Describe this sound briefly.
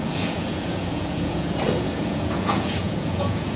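Steady low rumble in a workshop.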